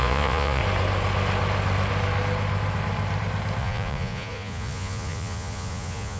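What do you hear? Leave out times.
Scania 86 tipper truck's diesel engine running as the truck pulls away, fading with distance.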